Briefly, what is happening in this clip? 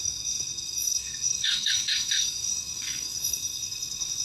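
A steady, high-pitched chorus of crickets and other insects.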